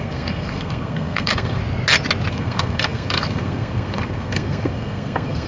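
A few short, sharp plastic clicks and handling noises as a cable tie is threaded around the ABS sensor wire and pulled tight against the strut, the loudest click about one and a half seconds in, over a low steady background hum.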